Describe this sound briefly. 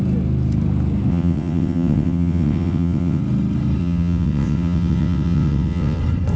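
Off-road 4x4 engines running.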